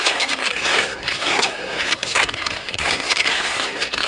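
Cross-country skis and poles crunching and scraping through snow, with irregular crackling crunches over a steady hiss, as a skier hauls a loaded pulk sled.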